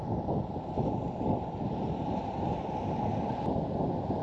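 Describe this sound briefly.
Steady rushing wind and water noise on a fishing boat out on the lake, a low rumble with no engine tone in it.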